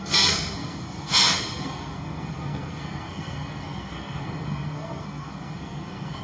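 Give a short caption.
Kapalbhati breathing.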